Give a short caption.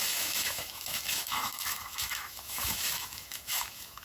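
A dog tearing and tugging at a fallen leafy branch: twigs crackle and snap, and dry leaves rustle under its feet, coming and going irregularly with sharp cracks.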